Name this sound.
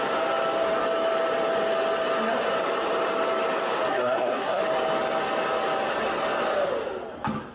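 hair dryer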